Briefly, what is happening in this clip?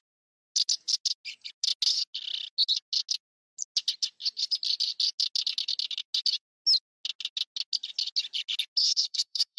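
Small songbird singing.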